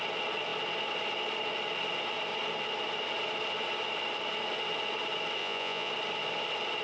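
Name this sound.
lathe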